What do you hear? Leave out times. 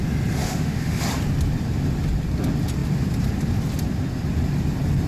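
Car driving, heard from inside the cabin as a steady low road rumble, with irregular sharp ticks of hail hitting the side window.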